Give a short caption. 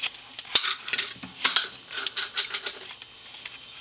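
Irregular bursts of rustling, scratching and light tapping as feeder crickets and toads move over the soil of a terrarium, over a steady electrical hum. A faint steady high note runs under the first two-thirds.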